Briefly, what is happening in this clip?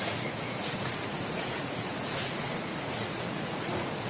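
Steady high-pitched drone of insects in a forest.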